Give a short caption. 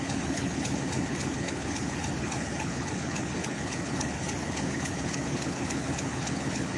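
Diesel locomotive idling while it stands at the platform: a loud, steady engine drone that does not change.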